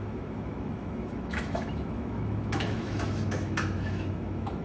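Metal spoon clinking several times against a cooking pot while potatoes are scooped out of boiling water, with water dripping and splashing off the spoon. The sharp clinks start about one and a half seconds in, over a steady low hum.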